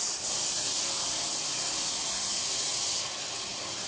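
Steady hiss of a pressure-washer spray on a motorcycle wheel, starting abruptly and thinning a little about two and a half seconds in.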